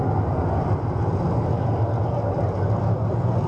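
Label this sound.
flame jets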